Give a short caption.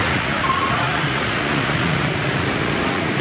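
Steady, loud rumble of road traffic.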